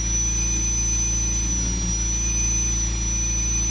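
Steady mechanical drone with a low hum and a thin, slightly wavering high whine above it, unchanged throughout; no clicks or strokes stand out.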